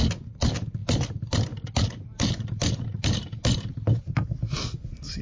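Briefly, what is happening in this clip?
Rubber mallet repeatedly striking a steel strap hinge clamped in a bench vise, bending it over at a right angle.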